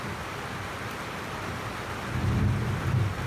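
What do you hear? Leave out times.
Steady heavy rain heard from under a roof, falling on the roof and surrounding leaves.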